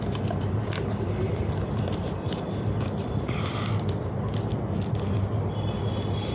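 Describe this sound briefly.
Origami paper crinkling and rustling in faint, scattered crackles as fingers press and adjust the folds of a paper model, over a steady low hum.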